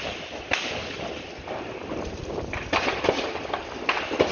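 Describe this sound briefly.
Scattered gunshots.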